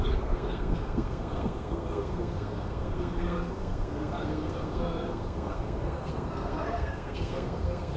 Lamorinierestraat, Antwerp, Belgium - Pesach liturgy over Corona-crisis
Orthodox Jews singing the liturgy during the Corona-crisis, with 10 men spread over gardens and balconies.
11 April 2020, ~11:00